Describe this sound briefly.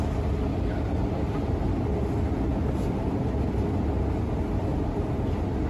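Steady low mechanical rumble of a moving escalator running downward.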